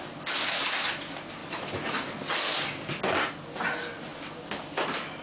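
A puppy playing on a tiled floor with a blanket and rope toy: a few short scuffling and rustling noises and one sharp knock about three seconds in.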